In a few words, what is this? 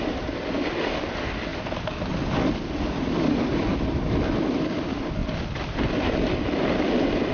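snowboard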